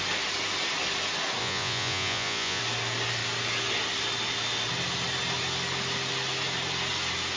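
Hose-type dog grooming dryer blowing a steady rush of air onto a dog's coat, with a constant motor hum under it.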